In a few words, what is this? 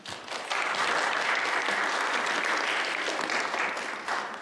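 applause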